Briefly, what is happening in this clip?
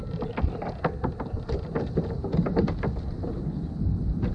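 Low wind rumble on the microphone over open water.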